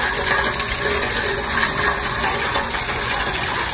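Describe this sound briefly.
Garden hose spraying a steady jet of water that splashes over wet stone paving and plants.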